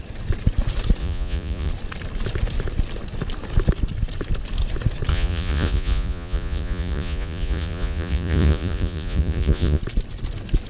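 Mountain bike clattering down a stony dirt trail: tyres hitting stones and the bike rattling in a rapid, irregular stream of knocks over a steady rumble, picked up by a GoPro 5 action camera riding along.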